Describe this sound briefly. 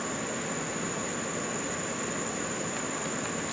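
Steady high-pitched insect chorus, a constant unbroken trill, over a low even background rumble.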